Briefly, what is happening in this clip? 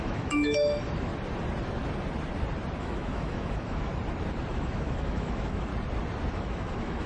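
Steady, loud rushing noise.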